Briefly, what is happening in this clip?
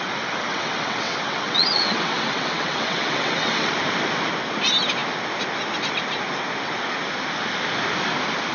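Surf washing steadily onto the beach, with a few short gull calls scattered over it.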